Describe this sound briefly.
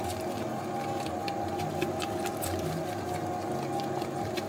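Spiral dough mixer running steadily, its hook kneading a soft 70%-hydration pizza dough in the steel bowl: a steady motor hum with scattered light clicks.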